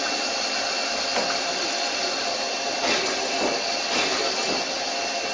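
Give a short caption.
Doosan CNC lathe running with its spindle turning.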